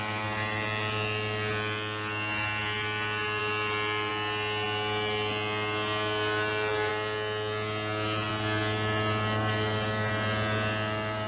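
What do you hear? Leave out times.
Thickness planer running. A low motor hum.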